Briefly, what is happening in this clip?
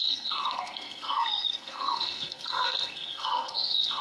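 Running tap water pouring and splashing into a steel bowl of water as raw chicken pieces are rinsed by hand.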